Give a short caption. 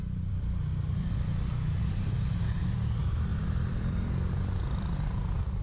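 Honda ADV 150 scooter's single-cylinder engine running as it rides along, under a steady heavy low rumble.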